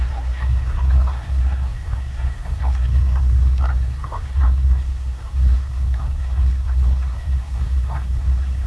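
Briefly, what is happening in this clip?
Wind buffeting the microphone in a gusting low rumble, over the wash and small splashes of water along the hull of a sailboat under way.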